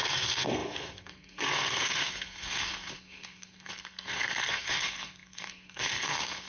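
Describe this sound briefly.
Crisps crunching and crisp packets crinkling under the heel and sole of a stiletto boot, in many irregular bursts of crackling, some short stamps and some longer grinds, with brief pauses between.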